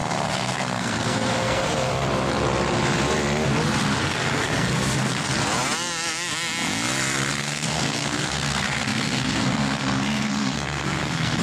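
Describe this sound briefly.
Racing quad bike engines running hard, with their pitch rising and falling again and again as the riders rev up, shift and back off around the track.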